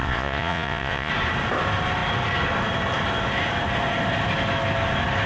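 A steady mechanical hum with several held tones over a background of street noise, and one light knock about one and a half seconds in.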